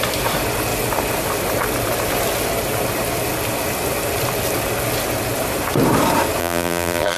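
Pot of soup bubbling steadily on the stove. A serving spoon knocks against a dish about five and a half seconds in, and there is a sharper clink near the end as cooked sausage is scooped from a ceramic bowl into the pot.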